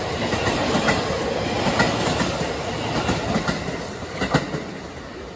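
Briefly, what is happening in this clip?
Twelve-car JR West electric train (225 series 0 and 223 series 2000 cars) running past, its wheels clicking over rail joints and its traction motors giving a steady whine that shifts in pitch.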